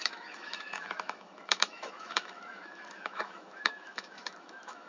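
Irregular sharp clicks and taps: cylindrical AA Ni-MH battery cells knocking against each other and against a plastic spring clamp as they are bundled and clamped by hand.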